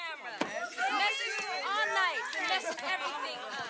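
Several voices talking over one another: chatter.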